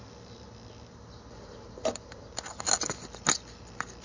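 A small plastic utensil scraping and stirring crumbly Konapun mix in a small plastic cup: a run of quick, scratchy clicks and scrapes starting about halfway in.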